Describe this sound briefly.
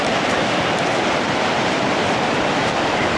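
Steady rushing of ocean surf.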